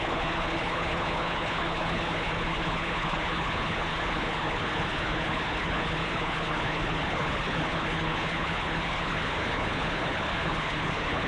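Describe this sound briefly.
Audio from an analog FPV video downlink recorded on a ground DVR: a loud, unchanging hiss with a low steady hum under it, and no treble.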